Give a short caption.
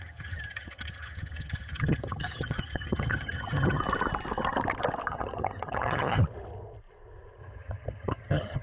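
Water gurgling and sloshing around a camera moving between underwater and the surface, with irregular splashes and a few sharp knocks.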